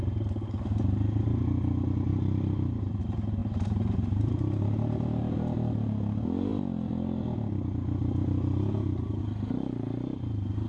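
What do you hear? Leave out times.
MRF 140 RC pit bike's 140 cc single-cylinder four-stroke engine running under way on a dirt trail, its pitch rising and falling again and again as the throttle is opened and closed.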